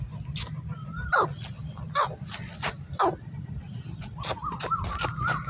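Insects, cricket-like, chirping steadily at about three chirps a second, with several sharp clicks or snaps that are the loudest sounds. A wavering whistle-like tone joins about three-quarters of the way through.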